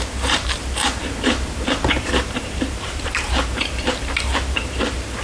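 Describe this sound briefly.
Close-miked mouth sounds of eating green papaya salad and fresh herbs: a steady run of wet chewing with crisp crunches and crackles.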